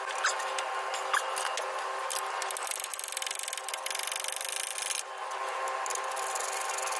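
Hand ratchet clicking rapidly for about three seconds as bolts are run in on a pickup's front brake caliper bracket, after a few single sharp clicks of metal on metal.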